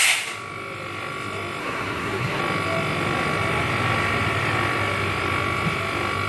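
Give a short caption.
A cleaning wand, driven by a machine that runs steadily with a high whine, is worked over the back of a refrigerator to clean its hot-side coil (condenser). Three loud, short blasts stand out.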